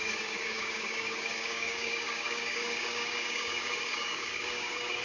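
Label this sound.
blender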